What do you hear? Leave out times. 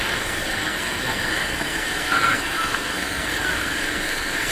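Honda XR250 single-cylinder motorcycle engine running under way, its note wavering gently up and down, with a steady high whine over it.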